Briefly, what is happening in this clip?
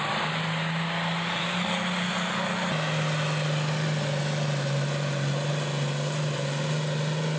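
A pulling tractor's engine running hard under full load as it drags a weight-transfer sled.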